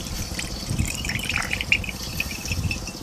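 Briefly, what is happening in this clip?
Light oil distillate trickling and dripping from a steel outlet pipe into a glass beaker, with strong wind buffeting the microphone.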